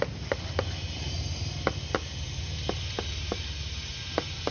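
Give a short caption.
Hammering on the building site.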